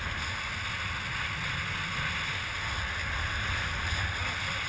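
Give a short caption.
Steady rush of wind buffeting the microphone, with water hissing and spraying along the hull of a Hobie catamaran sailing fast.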